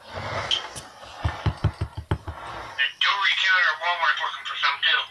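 A rustling stretch ending in a quick run of about six low knocks, then a baby squealing and babbling for about two seconds, her pitch sliding up and down.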